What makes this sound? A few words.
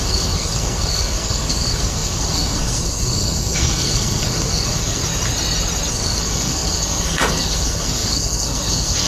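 cricket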